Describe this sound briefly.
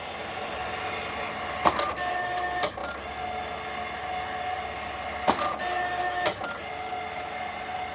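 DataCard SD260L dye-sublimation ID card printer running a print job.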